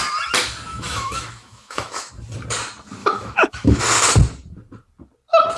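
Men laughing hard in breathless bursts with short pauses, dying down about five seconds in.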